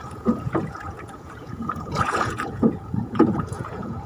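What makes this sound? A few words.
waves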